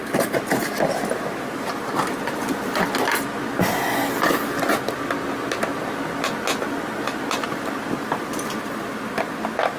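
Irregular light clicks and taps of cardboard and plastic packaging being handled while a diecast model car is taken out of its box, with a short rustle about three and a half seconds in.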